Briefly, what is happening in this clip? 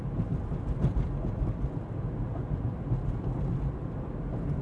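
Car driving on the road: a steady low rumble of tyre and engine noise, with a few faint knocks from the ride.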